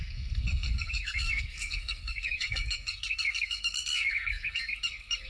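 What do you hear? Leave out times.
A dense, continuous chorus of small birds chirping and twittering.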